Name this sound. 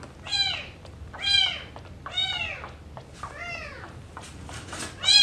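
kitten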